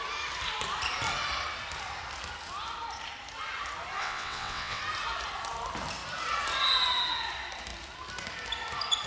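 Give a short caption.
A ball bouncing and thudding on a sports-hall floor during a children's ball game.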